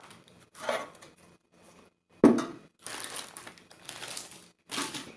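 Baking parchment paper crinkling and rustling in irregular bursts as it is handled and pulled away from a sheet of baked sponge cake, with one sharper thump about two seconds in.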